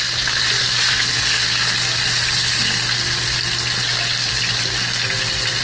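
A whole block of skinless pork belly searing in a dry, unoiled frying pan: a steady sizzle as its fat renders out and spatters. A steady low hum runs underneath.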